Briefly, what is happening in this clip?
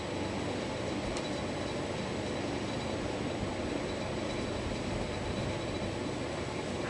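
Hugger four-blade ceiling fan running steadily, with an even whoosh of air and motor noise, and a few soft low bumps.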